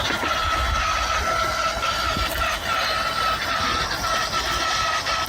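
Electric motors of a home-built robotic lawn mower running as it drives across grass, a steady high whine under uneven low rumbling.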